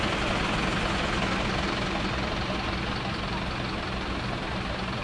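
Diesel engines of parked fire engines running at a steady idle, a low even rumble with no break.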